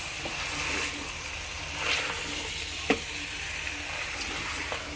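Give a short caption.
Food frying and sizzling in a pot, a steady hiss with occasional sharp clicks.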